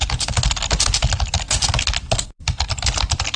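Fast computer-keyboard typing, a dense run of keystroke clicks with one brief break about two and a half seconds in.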